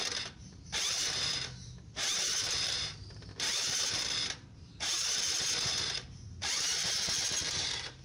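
Honda Supra X125's electric starter cranking the engine six times in short bursts, turning it over without firing because the spark plug is out. The cranking pushes the carbon-cleaner fluid and the loosened combustion-chamber deposits out through the plug hole.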